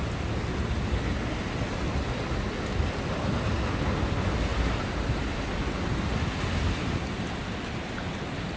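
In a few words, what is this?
rain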